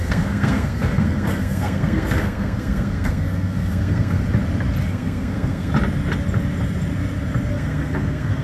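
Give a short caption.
Bombardier Flexity 2 electric tram rolling slowly along the rails and drawing away, with scattered sharp clicks from the wheels on the track over a steady low rumble.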